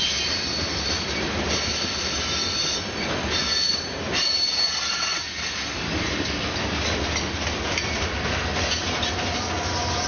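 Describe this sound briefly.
Freight train of covered hopper cars rolling past close by: steady wheel and rail noise.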